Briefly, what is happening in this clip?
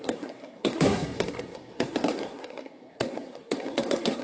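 Fireworks display.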